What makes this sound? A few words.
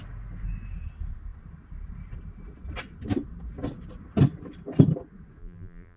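machinery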